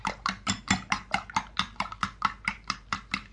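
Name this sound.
spoon whisking eggs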